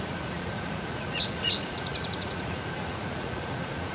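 A songbird calling faintly over near-silent outdoor quiet: two short high notes about one and a half seconds in, then a quick trill of about seven notes.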